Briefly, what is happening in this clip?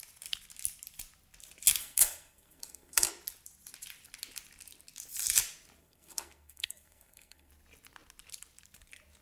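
Small sauce sachets crinkling and being torn open close to the microphone.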